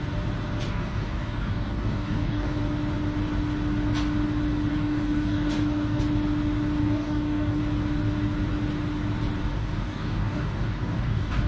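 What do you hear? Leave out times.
A steady machine hum with low rumble and a constant mid-pitched tone.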